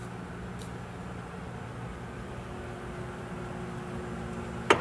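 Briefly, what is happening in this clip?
Steady low machine hum with a few held tones.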